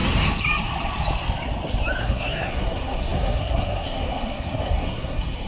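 Outdoor park ambience: wind buffeting the microphone as an uneven rumble over a steady wash of noise, with a few short bird chirps in the first few seconds.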